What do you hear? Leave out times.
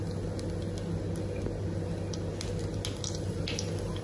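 Mustard seeds beginning to pop in hot oil as the oil reaches tempering heat.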